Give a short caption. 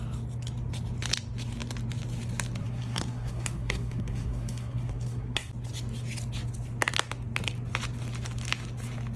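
Reformed gym chalk being crushed and crumbled by hand: a dense run of irregular crunchy crackles and sharp snaps as the hard chalk chunks break into grit, over a steady low hum.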